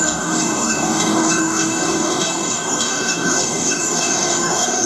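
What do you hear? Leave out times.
LEGO train running along plastic LEGO track: a steady electric-motor whine.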